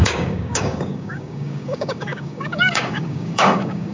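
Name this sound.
hammer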